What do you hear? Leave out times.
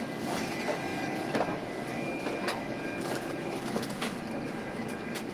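Airliner cabin noise during boarding: a steady hum with a faint high whine from the aircraft's air system. Scattered knocks and rustling come from a rolling suitcase being pulled down the aisle and the handheld camera brushing against clothing.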